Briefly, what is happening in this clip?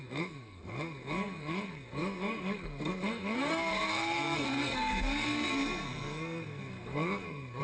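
Yamaha Apex snowmobile's four-stroke engine revving up and down over and over as it rides.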